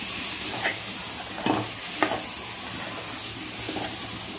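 Soaked rice and green peas frying in ghee in a steel pot, sizzling steadily as a spatula stirs it, with a few short scrapes of the spatula against the pot.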